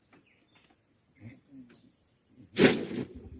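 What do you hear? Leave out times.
Insects buzzing steadily at a high pitch.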